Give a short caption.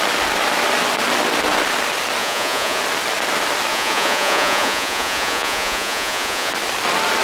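Static from a CB base-station radio receiver tuned to 27.025 MHz.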